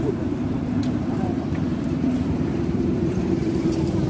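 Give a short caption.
Busy outdoor market ambience: a steady low hum with faint background voices and the odd light clink.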